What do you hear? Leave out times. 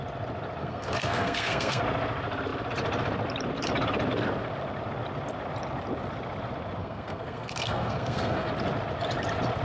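GasGas ES700's single-cylinder four-stroke engine running while the enduro bike is ridden along a trail, getting louder for short stretches several times.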